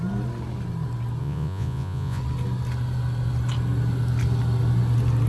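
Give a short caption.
Jeep Wrangler engine running at low revs as it crawls through mud toward the listener, growing steadily louder, its pitch rising and falling a little with the throttle.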